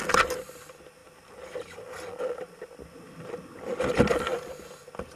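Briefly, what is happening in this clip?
Underwater sound picked up by a diver's camera.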